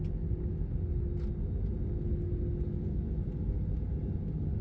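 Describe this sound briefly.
Cabin noise of an airliner rolling on the ground after landing: a steady low rumble from the wheels and jet engines.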